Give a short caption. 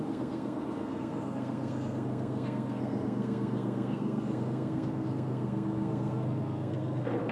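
Small workboat's engine running at low speed, a steady low hum that grows gradually louder as the boat draws near.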